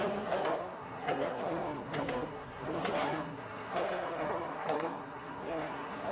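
Scraping and shuffling of a bridge worker's body and gear against steel beams as she clambers along them, in uneven swells about once a second with a few sharp knocks.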